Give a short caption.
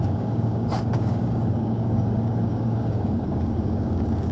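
Busy city street: crowd voices and road traffic, with a steady low engine hum.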